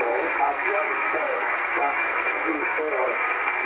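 Trenton Volmet aviation weather voice broadcast received on shortwave in upper sideband through a communications receiver: a thin, muffled voice, hard to make out, over steady static hiss.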